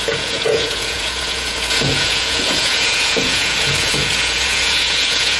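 Raw ground taco meat sizzling as it fries in a hot pan, the sizzle growing louder about one and a half seconds in, with scattered knocks of a spatula against the pan as it is broken up.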